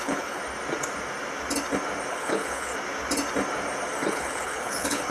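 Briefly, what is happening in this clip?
Automated folding-test rigs repeatedly folding Galaxy Z Fold3 and Flip3 phones open and shut.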